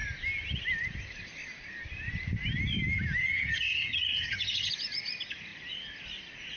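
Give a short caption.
Dawn chorus of many songbirds chirping and trilling over one another without pause, with a few brief low rumbles underneath.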